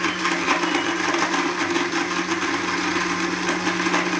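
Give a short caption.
Westpoint juicer-blender blending a milk, almond, apple and date mixture: a click of the switch.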